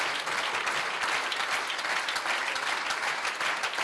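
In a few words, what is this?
crowd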